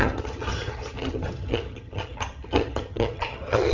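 Close-miked wet chewing and mouth sounds of a person eating a mouthful of rice and cooked beef: irregular lip smacks and clicks, several a second, over a steady low hum.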